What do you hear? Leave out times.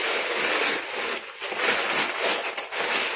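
Gift wrapping paper being torn off a box and crumpled by hand: continuous crinkling dense with sharp crackles.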